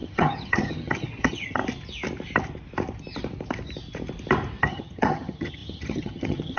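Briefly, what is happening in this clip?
Pestle pounding ginger and green chillies into masala in a kunda, a traditional Punjabi mortar.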